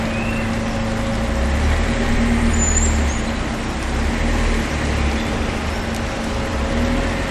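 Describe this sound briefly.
City street traffic ambience: a continuous wash of traffic with a steady low hum underneath, as vehicle engines swell and fade several times while they pass.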